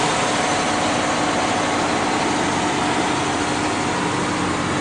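Steady hiss and hum of an idling car engine, easing off slightly over the few seconds.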